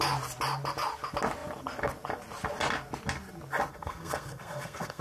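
Handling noise: scattered light clicks, taps and rustles as hands move a paper towel roll and small toy figures close to the microphone.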